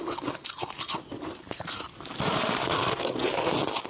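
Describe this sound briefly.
Close-miked biting and chewing of freezer frost: dense, squeaky crunching throughout.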